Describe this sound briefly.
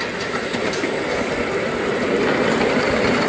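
A ridable miniature live-steam tank locomotive, with a driver riding behind it, running along the track past the listener. It grows louder as it comes near.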